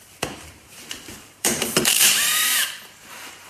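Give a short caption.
Cordless impact wrench spinning a lug nut off a steel wheel.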